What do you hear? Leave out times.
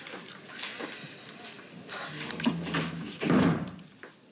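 An interior door opening and closing as someone comes into the room, with scattered soft knocks and clicks.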